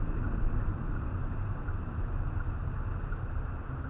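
Steady road and engine noise of a car driving, heard inside the cabin, heaviest in the low end. A low steady hum joins about four seconds in.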